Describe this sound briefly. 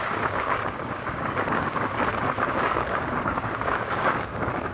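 Wind rushing over the microphone and road noise from a motorcycle on the move.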